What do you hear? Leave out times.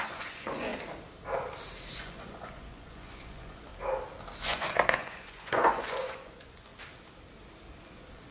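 Pages of a large hardcover art book being turned by hand.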